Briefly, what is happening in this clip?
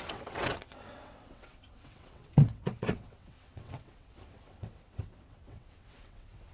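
Hands rummaging through a bag: plastic crinkling and rustling in three bursts, with a few knocks and clinks of objects being handled.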